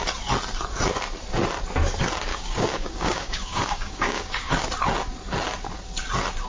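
Carbonated ice being chewed right at a lapel microphone: a steady run of crisp crunches, about two or three a second.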